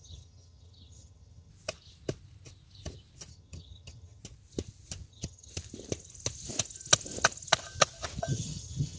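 A long-handled garden hoe chopping into loose soil: a string of short, irregular strikes that come faster and louder in the last few seconds.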